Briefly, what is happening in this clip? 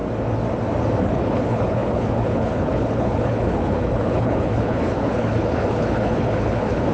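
Steady hum of a stationary E233-series electric train standing at a platform, heard in the driver's cab: the whir of its onboard equipment runs on with no motion.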